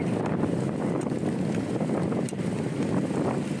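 Wind buffeting the microphone of a handlebar-mounted camera on a moving road bicycle: a steady, loud rushing rumble, with a few faint ticks.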